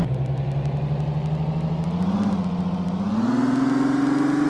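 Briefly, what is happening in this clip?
Electric motors and plastic gearboxes of wired-remote toy excavators whining steadily as the arms work.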